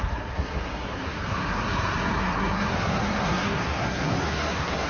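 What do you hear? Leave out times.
Coach bus engine running as the bus drives slowly past close by, growing louder as it nears.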